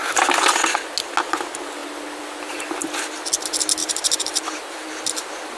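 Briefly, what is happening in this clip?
Handling noises of a metal hand drill being taken apart: scattered sharp clicks, taps and light scraping as the gear housing is opened and its parts are moved, with quiet stretches between.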